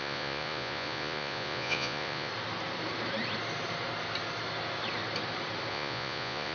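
Optical frame tracer tracing an eyeglass frame's rim groove with its stylus: a steady motor whir with faint whines rising and falling and a few light clicks.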